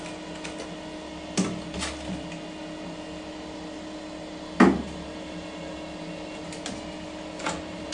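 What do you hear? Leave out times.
Scattered knocks and clicks of small objects being handled at a bathroom sink cabinet.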